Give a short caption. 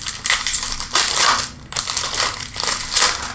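Foil trading-card pack wrappers crinkling and tearing as a pack is ripped open and the cards are pulled out, in a run of short rustling bursts.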